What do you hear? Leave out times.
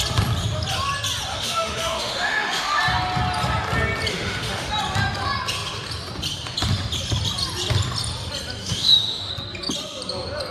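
A basketball being dribbled and bounced on a hardwood gym floor in a game, with shouts and talk from players and spectators around it in the gymnasium.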